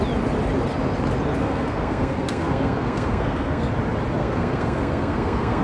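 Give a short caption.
Tennis rally on an outdoor hard court.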